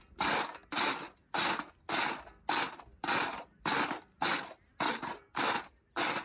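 Roasted multani mitti (fuller's earth) chunks crunching as they are pressed and broken by hand in a steel plate. The crunches are sharp and rhythmic, about thirteen of them at a little under two a second. This crisp crunch is the sign that the clay is roasted right through.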